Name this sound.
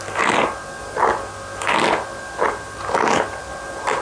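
hairbrush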